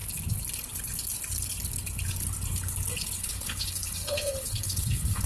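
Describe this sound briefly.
Steady rain falling, a dense hiss full of fine patters and drips, with a low rumble underneath.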